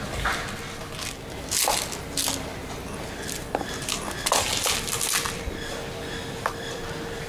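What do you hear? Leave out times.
Kitten batting and tussling with a furry toy mouse on a string on a wooden floor: irregular bursts of rustling and scratching with sharp clicks.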